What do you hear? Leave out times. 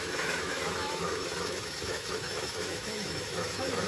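Electric hand mixer running steadily, its beaters whisking pancake batter in a plastic mixing bowl.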